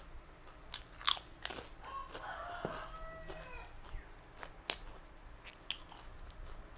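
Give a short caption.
Close-miked crunching and chewing of Kurkure chatpate, a spicy Nepali snack mix of Kurkure, nimki, crisp instant noodles and chips, in a string of sharp, irregular crunches.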